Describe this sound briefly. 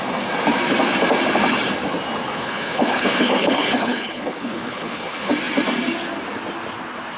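Passenger coaches of a ČD EuroCity train rolling past and away, wheels clattering over rail joints with brief high-pitched wheel squeals, the sound fading as the last coach draws off.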